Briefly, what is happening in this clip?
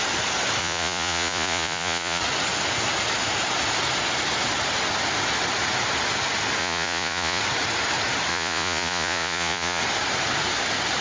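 Mountain stream cascading over rocks in a small waterfall.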